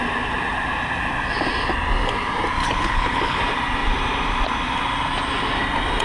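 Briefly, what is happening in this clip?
Electric heat gun running steadily while stripping old finish off a teak toe rail, with a few light clicks from work on the wood.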